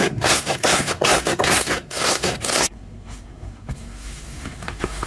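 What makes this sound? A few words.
slime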